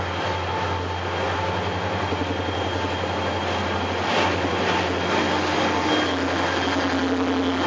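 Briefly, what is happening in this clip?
Diesel freight locomotives running with a steady low engine drone, growing louder as they approach and pass close by.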